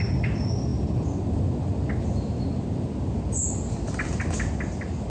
Soundscapes > Nature
iPhone 16 stereo recording of quiet woods with some birds, wind through trees/foliage.